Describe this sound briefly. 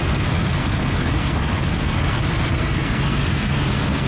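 Steady noise of a helicopter in flight, heard from aboard: rotor and engine running with a strong low hum under an even wash of noise.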